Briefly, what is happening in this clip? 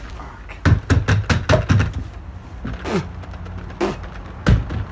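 Irregular sharp plastic clicks and knocks from a Dyson cordless vacuum's dust bin being opened and emptied into a plastic trash can, the handheld unit knocking against the can's rim. The motor is not running.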